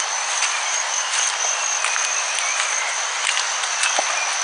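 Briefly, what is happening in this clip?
Crickets chirping in a steady high trill that pulses in quick beats, with faint bird calls and soft footstep clicks.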